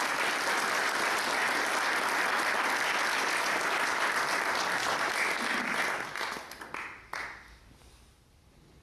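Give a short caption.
Audience applauding.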